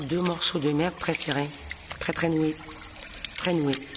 La Friche - Spatioport - L'homme de merde - Florence Kutten
Texte de Christophe Tarkos